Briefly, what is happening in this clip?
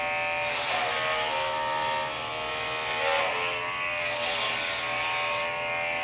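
Corded electric hair clippers buzzing steadily while being run over a scalp, the pitch wavering briefly a few times.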